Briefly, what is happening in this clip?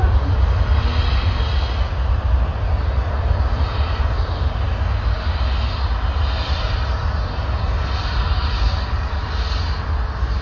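Airbus A380's four jet engines at takeoff power, heard from a distance: a deep, steady rumble with a broad rushing noise on top, slowly growing quieter as the aircraft moves away.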